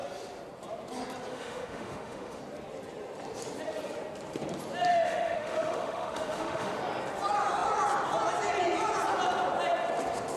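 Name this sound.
boxing crowd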